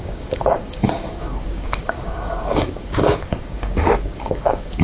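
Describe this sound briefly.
Close-miked eating sounds: chewing and biting on a mouthful of thick, icy kongguksu (cold soy-milk noodle soup).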